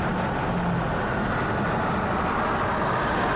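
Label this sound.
car exhaust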